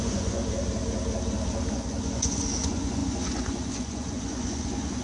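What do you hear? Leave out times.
2011 GMC Yukon Denali's 6.2-litre V8 idling steadily.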